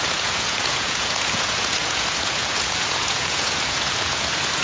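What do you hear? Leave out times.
Rain falling on broad leafy undergrowth.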